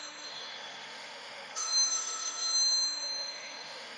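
Telephone ringing: repeated rings about three seconds apart, each a high ringing tone that fades away. One ring dies out about a second in and the next starts just before two seconds in.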